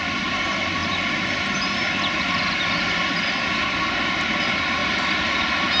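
Diesel freight locomotive hauling hopper wagons, approaching slowly: a steady engine drone with a hum of fixed tones, growing a little louder.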